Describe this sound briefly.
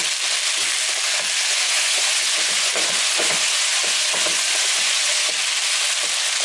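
Garlic, onion, celery, carrots and tomatoes frying in olive oil: a steady sizzle with frequent small crackles and pops.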